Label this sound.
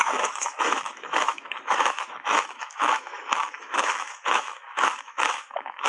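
ice chewing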